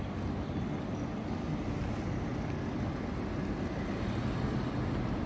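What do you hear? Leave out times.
Steady low rumble of city street traffic and vehicle engines.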